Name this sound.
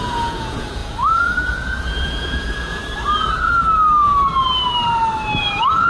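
police siren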